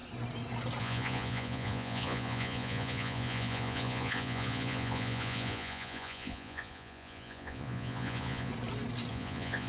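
Portable twin-tub washing machine running: its motor hums steadily for about five seconds, stops for about two seconds, then starts again, over trickling, pouring water.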